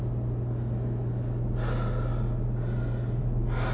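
A man breathing hard while resting from exertion: one long breath about two seconds in and a shorter one near the end, over a steady low hum.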